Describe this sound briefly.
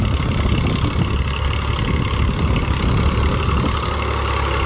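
Farm tractor's diesel engine running steadily under load while pulling a tine cultivator through ploughed soil.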